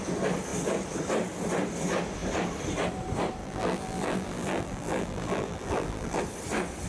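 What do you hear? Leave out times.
BR Standard Class 2 steam locomotive working a train under steam, heard from a carriage window behind it: a quick, even rhythm of exhaust beats over a steady hiss of steam.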